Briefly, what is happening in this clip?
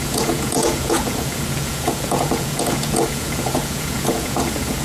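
Small scattered clicks and ticks of a tiny wrench working a wheel nut on a 1:18 scale model car, with fingers handling the model, over a low steady hum.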